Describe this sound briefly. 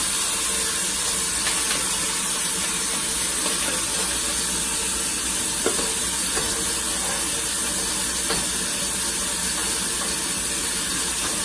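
Beef liver sizzling steadily as it browns in a frying pan, with a couple of light clicks.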